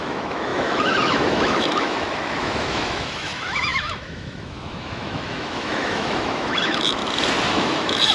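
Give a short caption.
Surf breaking on a sandy beach.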